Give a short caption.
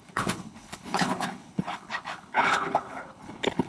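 Hand-tool work on a bicycle front hub: a few sharp metallic clicks and clinks, a short ringing note.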